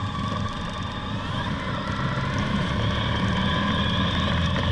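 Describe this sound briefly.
Honda ST1300's V4 engine running as the motorcycle rides along a road.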